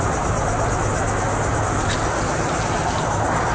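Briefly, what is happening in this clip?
A steady low hum under a faint, high, pulsing chirr of insects, with two small clicks.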